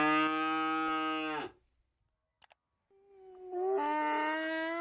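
A cow lowing in one long, steady moo that stops a little over one and a half seconds in. After a pause of over a second, a donkey starts braying, its call stepping up and down in pitch.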